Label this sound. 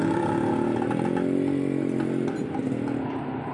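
motorcycle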